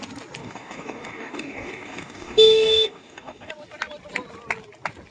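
Footfalls of a pack of runners on a dirt track, heard as irregular short thuds as they pass close by. Near the middle comes a single loud, steady horn blast about half a second long.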